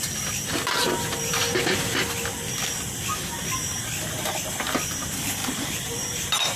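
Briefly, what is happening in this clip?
Steel kitchen utensils clanking as pots, lids and vessels are picked up and set down: a few scattered sharp clinks, one of which rings briefly. Underneath, an insect chirps in short, evenly spaced pulses.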